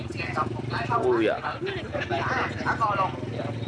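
People talking over a motorbike engine running steadily underneath with a low hum.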